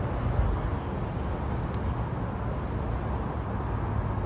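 Steady low rumble of distant harbour and road traffic, an outdoor ambience with some wind on the microphone.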